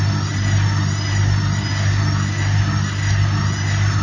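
Steady low machine hum from a running motor, with a faint high whine that wavers up and down.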